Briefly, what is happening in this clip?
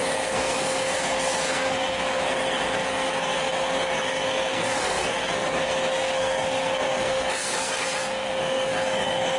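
CNC wood router running: a steady whine over a loud hiss.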